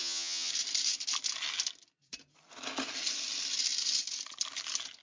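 Dried maize kernels scooped with a cup and poured back into a metal tub: a steady rattling rush of grain in two long pours with a short break about halfway, stopping suddenly about a second before the end.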